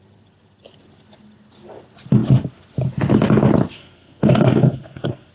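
Sneakers handled close to the microphone and set down on a wooden table: a run of knocks, taps and scuffing, in four or five short bursts starting about two seconds in.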